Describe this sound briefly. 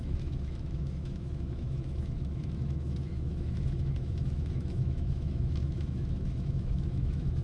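Car heard from inside the cabin while driving on a wet road: engine and tyre noise as a steady low hum.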